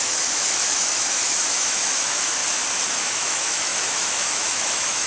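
Steady, even hiss with no changes, strongest in the high range.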